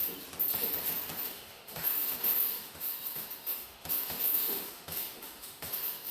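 Boxing gloves hitting a heavy bag during a bag workout: a sudden hit every second or two over a noisy background.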